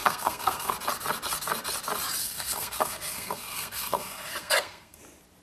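Plane iron's back being lapped flat on a diamond sharpening stone: quick back-and-forth scratching strokes, several a second, that stop about four and a half seconds in. The lapping knocks the burr left by bevel honing off the back of the cutting edge.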